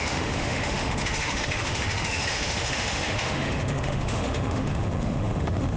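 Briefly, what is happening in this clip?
Wild mouse roller coaster car climbing the chain lift hill: a steady, loud mechanical rattle of the lift, mixed with voices and fairground noise. The sound grows a little duller in its upper range near the top of the climb.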